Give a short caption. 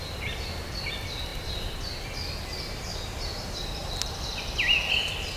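A songbird singing a long series of short, clear, repeated whistled notes that step higher as the phrase goes on, over faint swamp-forest ambience.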